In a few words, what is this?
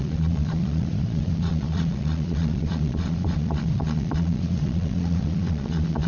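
drawing on paper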